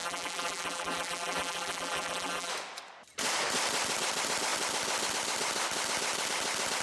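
Tippmann Armory 9mm Gatling gun, hand-cranked, firing a rapid, even string of 9mm full metal jacket rounds from a 30-round magazine. The stream drops off and stops briefly about three seconds in, then resumes at the same rate.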